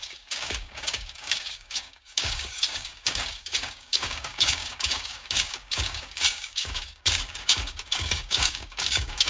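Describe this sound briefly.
Metal rattling rhythmically.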